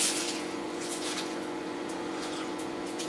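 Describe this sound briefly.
A steady low hum.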